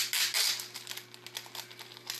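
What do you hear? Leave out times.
Packaging crinkling and rustling as it is handled by hand.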